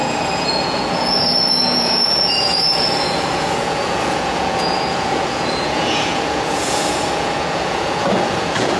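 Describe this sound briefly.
Taipei Metro C341 train coming to a stop.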